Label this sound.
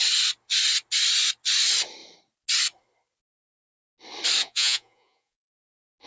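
spray can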